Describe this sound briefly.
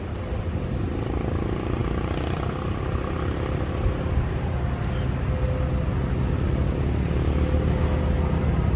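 Road traffic passing close by: motorcycles and cars going past over a steady low rumble.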